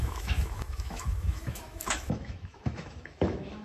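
Phone microphone handling and rubbing noise, with a low rumble, as someone clambers through a rocky cave passage. Two sharp knocks, the second about three seconds in.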